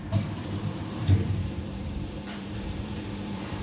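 Automatic 20-litre bottle filling machine running with a steady hum while water pours from its filling nozzle into the bottle. A few short knocks, the loudest about one and a half seconds in.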